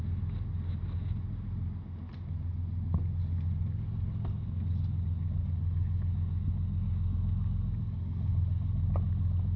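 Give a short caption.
Dive boat's engine running under way.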